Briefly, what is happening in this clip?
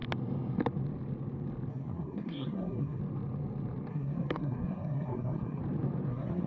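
Wind rushing over an action camera's microphone and road-bike tyre noise while riding at about 30 km/h, with scattered sharp clicks and knocks from the bike and camera mount over the road surface.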